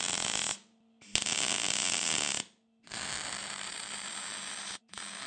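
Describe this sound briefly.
MIG welder crackling as it welds a 3mm steel repair plate onto a Land Rover chassis.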